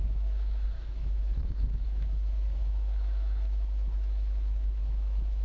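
Wind buffeting the microphone: a steady, loud low rumble with an even hiss above it.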